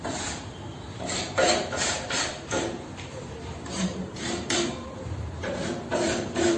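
Hand sanding of a gypsum plaster shelf edge: repeated, uneven rasping strokes, about two or three a second.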